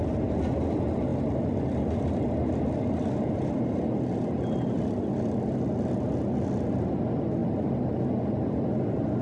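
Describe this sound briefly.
Jet airliner's engines at takeoff power, heard from inside the passenger cabin as a steady, loud, low noise with rushing air, through the takeoff roll, liftoff and initial climb.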